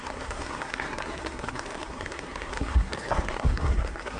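Rain pattering, the drops making a dense, irregular ticking, with a few low thumps about three and four seconds in.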